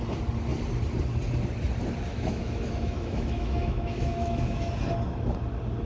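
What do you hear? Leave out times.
Electric commuter train running along a station platform, with a steady low hum.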